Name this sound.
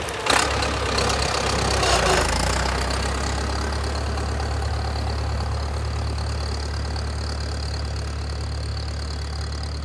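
tractor engine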